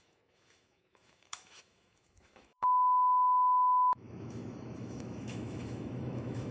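A loud, steady 1 kHz test-tone beep, the tone that goes with TV colour bars, lasting about a second and a half and cutting off sharply. It gives way to a steady hum and hiss of a supermarket's refrigerated produce shelves. Before the beep there are only faint handling noises and a click.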